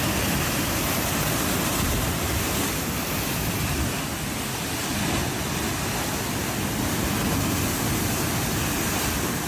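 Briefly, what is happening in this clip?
Heavy surf breaking and washing over a rocky shoreline, a rough sea stirred up by Hurricane Idalia, with wind buffeting the microphone.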